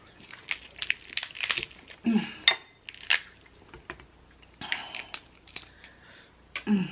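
Dungeness crab leg shells being cracked and pulled apart by hand: a run of sharp cracks and snaps, thickest about half a second in. There are also a couple of short hums from the eater.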